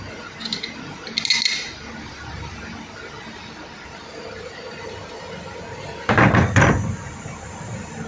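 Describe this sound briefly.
Small steel puller parts clinking and clattering as they are handled, fitted together and set down on the workbench: a few short bursts of metal knocks.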